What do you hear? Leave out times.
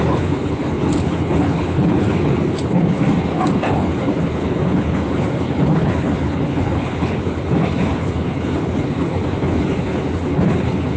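Passenger train running at speed, heard from inside the coach.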